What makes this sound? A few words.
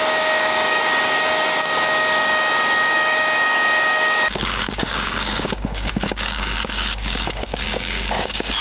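rotary tool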